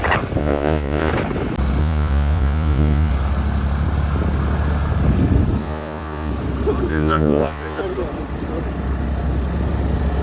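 Motorbike ride heard from the pillion seat: a heavy low rumble of wind on the phone microphone and road noise sets in about two seconds in and keeps on, with brief voices near the start and again around seven seconds.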